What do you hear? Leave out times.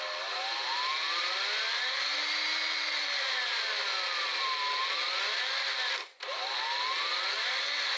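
Ridgid X2 cordless hammer drill's motor running under the variable-speed trigger. Its whine rises and falls in pitch as the trigger is squeezed and eased, in a test of the speed control.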